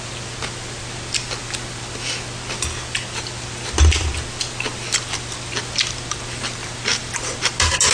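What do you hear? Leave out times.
Eating sounds: scattered light clicks of thin metal chopsticks against plates and a pan, with some chewing, over a steady low hum.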